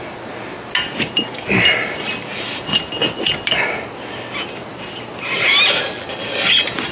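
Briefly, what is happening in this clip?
Hand tools knocking and clinking on metal excavator parts during the repair: about a dozen irregular sharp strikes, a few of them with a short metallic ring.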